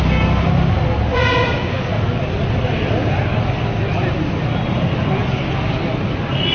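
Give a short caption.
Roadside traffic with a steady low rumble and the indistinct chatter of a crowd.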